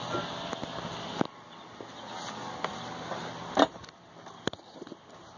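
Handling and movement noise as a handheld camera is carried: a steady background hum that drops away a little under one and a half seconds in, a few light clicks and knocks, and a short vocal sound about three and a half seconds in.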